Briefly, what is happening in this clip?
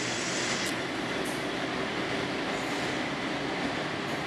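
Four coupled Polish electric locomotives (EP07, EU07 and two EP09) pull out and pass: a steady electric hum and the rumble of wheels on rails throughout.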